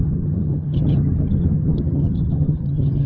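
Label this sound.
wind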